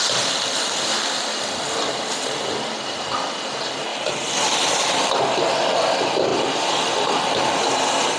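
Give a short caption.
Yellow noodles and vegetables sizzling in a hot wok after a splash of water, with a metal ladle scraping and knocking against the wok as they are tossed.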